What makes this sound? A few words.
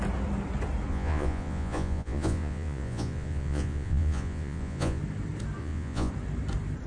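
syringe needle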